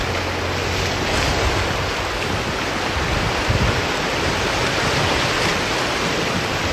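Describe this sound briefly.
Sea waves washing steadily onto a rocky shore, with gusts of wind rumbling on the microphone now and then.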